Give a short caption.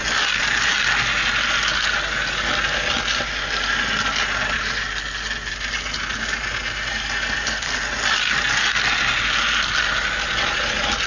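Battery-powered toy race set running: plastic gears and mechanism whirring and ratcheting steadily as the toy cars travel around the plastic track.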